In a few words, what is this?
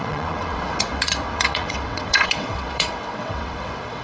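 handling noise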